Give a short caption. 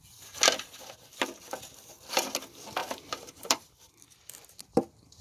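Handling noise of someone working under a car: a jacket sleeve rustling, with irregular short clicks and taps.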